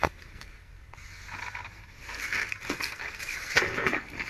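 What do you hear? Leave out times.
Plastic packaging crinkling and rustling, with irregular crackles that come and go in clusters.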